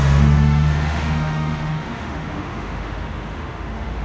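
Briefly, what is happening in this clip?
City street traffic.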